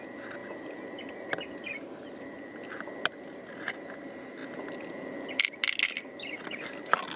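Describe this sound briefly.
Steady high insect trill over a low outdoor background, with scattered small clicks and a few short rustling, scraping bursts as hands work pearls out of an opened freshwater mussel.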